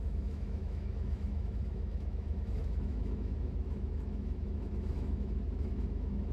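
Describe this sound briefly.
N class diesel locomotive running along the line with a steady low drone.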